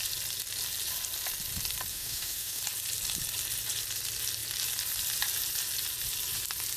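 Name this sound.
frying meat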